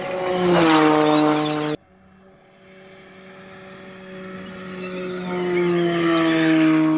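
Audi RS Q e-tron E2 rally car passing at speed, a steady pitched drive note that drops in pitch as it goes by. The first pass cuts off abruptly about one and a half seconds in. A second pass builds up, goes by about five and a half seconds in and fades away.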